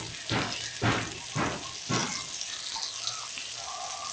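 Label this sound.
grater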